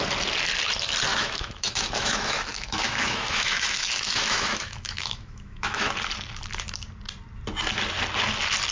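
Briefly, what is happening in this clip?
A metal ladle stirring a wok full of siput sedut sea snails in thick gravy, the shells clattering and scraping against each other and the wok.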